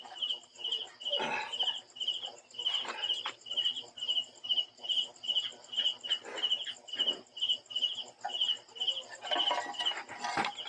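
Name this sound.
cricket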